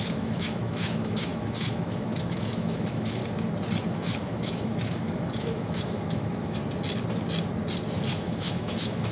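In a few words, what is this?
ratchet wrench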